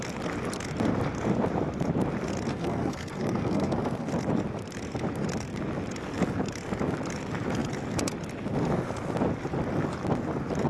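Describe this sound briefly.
Wind buffeting the camera microphone over the crunch and rattle of a mountain bike's tyres rolling fast down a loose gravel track, with constant small clicks and knocks.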